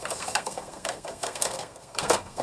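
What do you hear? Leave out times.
Stiga table hockey game in fast play: a dense, uneven clatter of the rods being pushed and spun, with sharper knocks from the puck and plastic players striking one another.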